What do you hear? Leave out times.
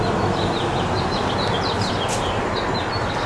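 Outdoor background noise: a steady low rumble that grows slowly louder.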